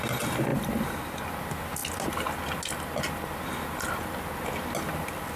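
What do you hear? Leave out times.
Chopsticks clicking and scraping on a plastic cutting board and a takeaway bowl while scooping up spilled hashed beef sauce, with chewing in between.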